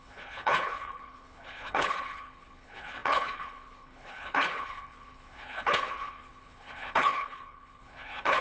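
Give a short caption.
Diesel pile hammer driving a pile.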